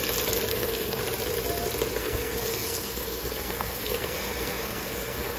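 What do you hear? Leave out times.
Sliced onion, green chili and garlic frying in oil in a stainless steel pan.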